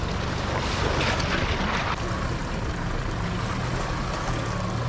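Off-road vehicle driving: a steady low engine hum under road and wind noise, with a brief louder rush of noise about a second in.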